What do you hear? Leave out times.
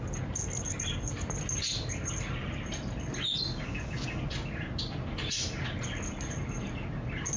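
A kitten playing with a string wand toy on a rug: a scatter of short scuffs and swishes from paws and toy, with brief high chirping notes among them.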